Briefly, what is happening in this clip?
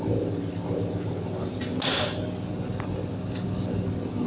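Steady low boat-engine hum.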